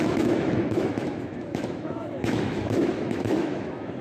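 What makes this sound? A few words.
fireworks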